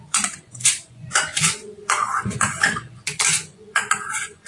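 Metal spoon clinking and scraping against a bowl while scooping syrupy tutti frutti cubes out onto a foil-lined tray: a run of sharp clicks about two a second.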